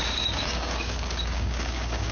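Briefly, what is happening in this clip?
Clear plastic packaging bag crinkling and rustling while being handled, with small clicks and clinks from the metal spark plug wrench inside.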